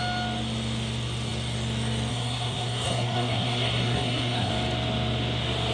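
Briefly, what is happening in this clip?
Table saw running steadily, its blade set just over 1/8 inch high cutting shallow kerfs in half-inch MDF to form beadboard.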